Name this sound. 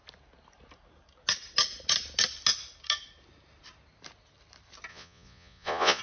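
tool strikes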